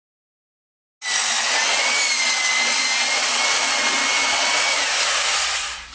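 Electric glaze mixer running in a bucket of pottery glaze: a steady motor whine over a loud rushing churn. It starts suddenly after about a second of silence and dies away near the end.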